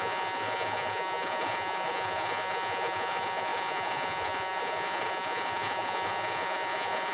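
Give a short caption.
Steady, unchanging rushing noise with a faint whine running through it, like a hair dryer or fan motor: a continuous white-noise track for sleep and relaxation.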